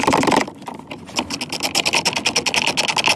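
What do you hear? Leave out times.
Hand ratchet wrench with a deep 10 mm socket turning out a module hold-down bolt: runs of rapid pawl clicks.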